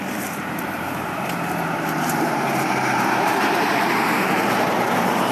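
A vehicle passing on a nearby road: a broad rush of road noise that swells to a peak about three and a half seconds in and then fades.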